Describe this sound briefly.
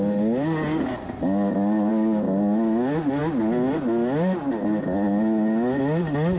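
Motocross bike engine revving up and down over and over as the throttle is worked while riding.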